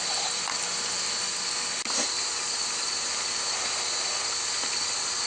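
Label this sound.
spoon stirring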